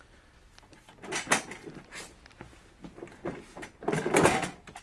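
Handling noise of an ARRI open-face light being lifted out of a foam-lined aluminium equipment case: a string of sharp clicks and knocks of metal fittings and cables, with a louder, longer rattle about four seconds in.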